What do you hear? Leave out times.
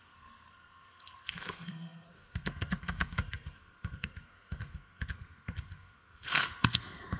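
Computer keyboard typing in quick runs of keystrokes.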